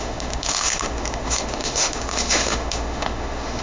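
Wrapper of a Star Wars Evolution trading card pack crinkling and tearing as it is ripped open by hand, in a run of sharp crackles that thin out near the end.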